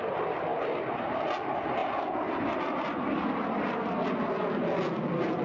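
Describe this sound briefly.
Eurofighter Typhoon's twin EJ200 jet engines at high power as the fighter climbs steeply overhead: a loud, rough roar with crackling, its main pitch sliding slowly lower while the level slowly rises.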